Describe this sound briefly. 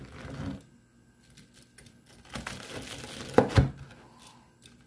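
Knife sawing through a crispy breaded fried pork chop, the breadcrumb crust crunching and crackling in short spells, with a few sharp taps as the blade comes down on the plastic cutting board.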